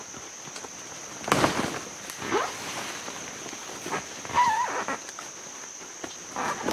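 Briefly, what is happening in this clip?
Footsteps and rustling through wet brush and mud.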